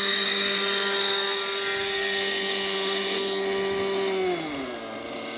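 Radio-controlled scale MD500 helicopter's glow-fuel engine and rotors running at a steady high whine in hover. About three-quarters of the way through, the pitch slides down and the sound eases as the throttle is brought back.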